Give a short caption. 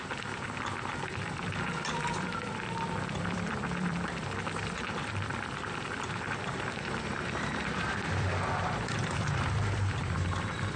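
Pumpkin chunks boiling in water in a stainless steel pot, bubbling steadily. A few sharp clinks of a metal ladle against the pot.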